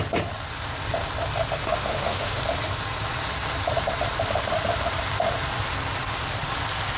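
Rice and vegetables sizzling and bubbling quietly in a pot with freshly added diced tomatoes, a soft steady hiss with faint crackling. A quick run of clicks comes in the first half-second.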